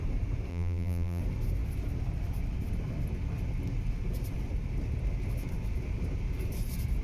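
Car driving on an unpaved gravel road, heard from inside the cabin: a steady low rumble of tyres on gravel and running gear.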